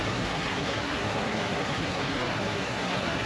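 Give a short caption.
Steady rush of ocean surf breaking on the beach.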